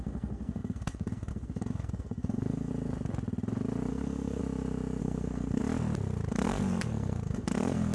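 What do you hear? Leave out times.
Yamaha XT660X's single-cylinder four-stroke engine idling steadily through its twin under-seat exhausts, freshly started.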